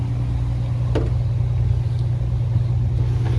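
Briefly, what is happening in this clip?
A steady low engine drone, like a motor idling.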